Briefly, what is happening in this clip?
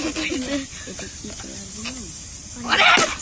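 A child blowing up a latex balloon by mouth, breath hissing into it.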